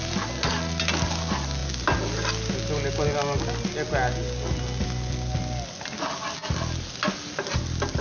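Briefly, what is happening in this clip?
Steel spatula scraping and tapping against a nonstick frying pan as diced vegetables are stir-fried, with the oil sizzling.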